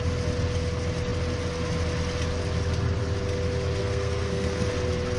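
Engine and road noise inside a moving Ford car's cabin: a steady low rumble under a hiss of tyre noise, with a faint steady whine, joined by a second, lower whine about halfway through.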